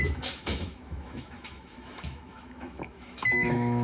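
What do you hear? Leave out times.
Microwave oven keypad beeping as a two-minute time is entered.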